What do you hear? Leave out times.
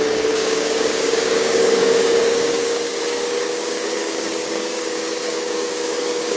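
Jetcat PTH-2 turbine of an RC turbine helicopter running, a loud rushing noise with a thin high whine.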